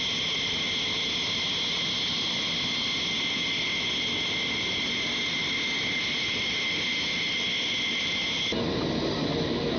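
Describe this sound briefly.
Steady high-pitched jet-turbine whine on an F-15 flight line, holding two high tones.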